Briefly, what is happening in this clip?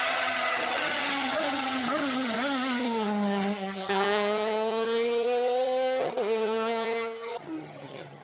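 Sports prototype race car engine at full throttle, its pitch climbing and stepping with each gearchange.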